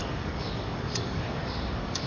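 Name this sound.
clock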